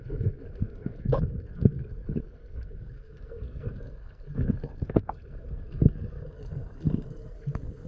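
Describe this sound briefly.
Water sounds heard from a spearfishing dive: gurgling and sloshing over a low rumble.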